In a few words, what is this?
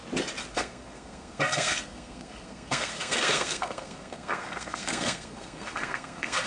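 footsteps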